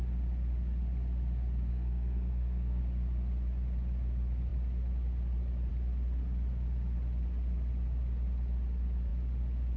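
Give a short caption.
Steady low drone of a large engine running at a constant idle, a deep even hum that holds unchanged throughout.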